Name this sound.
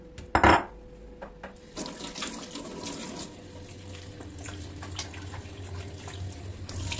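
water tap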